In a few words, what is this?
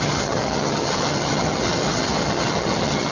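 sawmill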